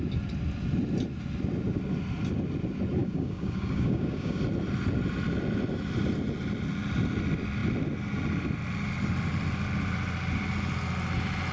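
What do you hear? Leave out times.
Case 2090 tractor's 8.3-litre six-cylinder diesel engine running steadily under load while pulling a harrow across the field.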